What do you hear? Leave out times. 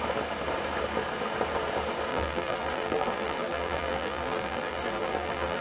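Electric kettle heating water: a steady rushing hiss over a low hum, with a few faint ticks.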